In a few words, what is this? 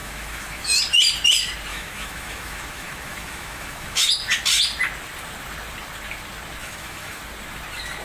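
bird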